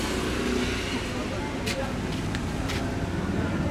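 Street traffic passing close by: motor scooters and cars making a steady engine and road noise, with a few short sharp clicks about two and three seconds in.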